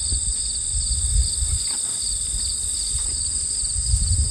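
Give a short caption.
Outdoor field ambience: an insect chorus trilling steadily at two high pitches, one of them pulsing, over an uneven low rumble.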